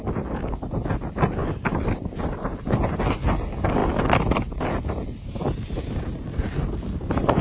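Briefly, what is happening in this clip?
Wind buffeting the microphone of a camera carried on a downhill ski run, mixed with the hiss and scrape of skis on snow.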